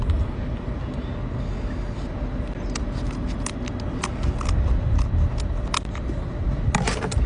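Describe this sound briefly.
Kitchen scissors snipping and cracking through the shell of cooked king crab legs: irregular sharp clicks and crunches.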